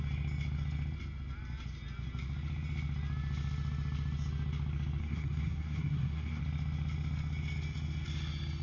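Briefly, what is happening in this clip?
Cruiser motorcycle engine running steadily at road speed, heard from the bike with wind and road noise.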